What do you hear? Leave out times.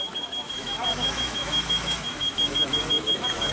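Truck reversing alarm beeping rapidly and evenly at one high pitch as a Lanka Ashok Leyland truck backs up, over its engine running.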